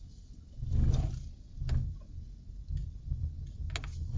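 Light rain: scattered drops ticking sharply at irregular intervals on a hard surface close by, over a steady low rumble, with a brief swell of noise about a second in.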